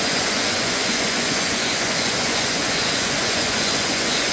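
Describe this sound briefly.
Steady outdoor ambience.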